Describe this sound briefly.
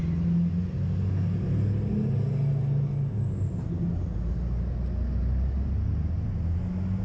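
Motor vehicle engines and traffic rumbling, swelling in waves as vehicles pass.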